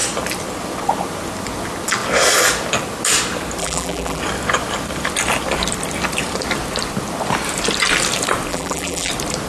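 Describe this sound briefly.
Close-miked eating sounds as spaghetti is eaten: quiet wet chewing and mouth clicks.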